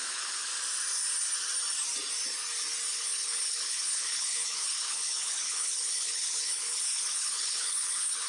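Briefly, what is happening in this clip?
A machine running steadily.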